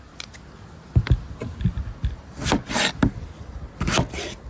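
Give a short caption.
Cleaver cutting through a tomato on a wooden cutting board.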